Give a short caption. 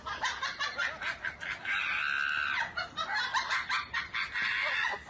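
A quick, irregular run of short clucking animal calls, one after another.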